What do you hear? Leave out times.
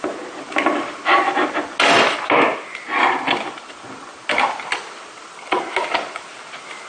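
Small hand tools clicking, tapping and scraping on a plastic part: an Allen key turning M3 bolts while pliers grip the nuts from behind. The handling comes in irregular bursts.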